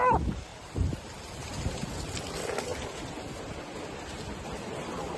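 Steady heavy rain falling and pattering on surfaces. About the first half-second holds a brief, loud, high held tone, the loudest sound.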